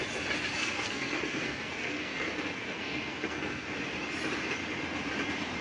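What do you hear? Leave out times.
Double-stack intermodal container train passing close by: a steady rolling noise of steel wheels on rail, with wheels clicking over the rail joints.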